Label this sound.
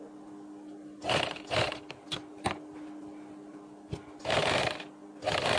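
sewing machine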